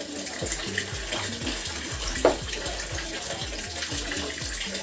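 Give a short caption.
Soapy water splashing and sloshing in a basin as clothes are washed by hand: wet garments are lifted, squeezed and scrubbed, and water streams off them back into the tub.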